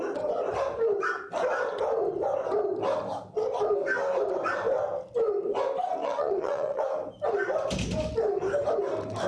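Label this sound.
dog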